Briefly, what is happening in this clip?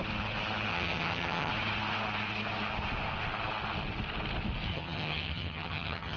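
Helicopter lifting off and flying away: a steady low rotor tone under a high turbine whine.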